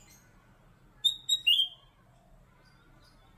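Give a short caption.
Caged kutilang emas (cucak kuning, a yellow bulbul) singing.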